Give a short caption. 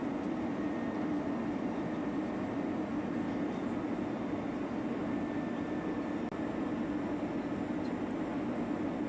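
Airbus A320 cabin noise on approach: the steady hum and rush of its CFM56-5A1 engines and the airflow.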